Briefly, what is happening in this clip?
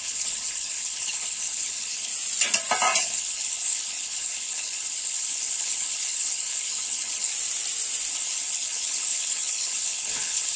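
Sliced onions sizzling steadily in hot butter and oil in an iron kadai, just tipped into the pan.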